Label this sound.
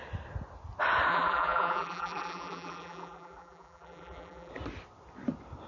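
breathing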